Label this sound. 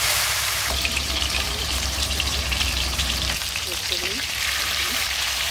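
frying fish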